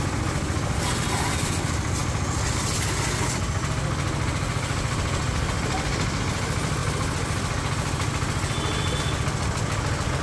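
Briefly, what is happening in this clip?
7.5 HP petrol engine driving a VT-70S piston-type HTP pressure-washer pump, running steadily under load with a deep even hum. Over it.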